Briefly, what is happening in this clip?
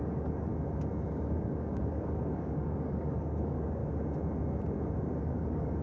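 Airliner cabin noise in flight: a loud, steady rush of engine and air noise, mostly low in pitch, with an even hum beneath it.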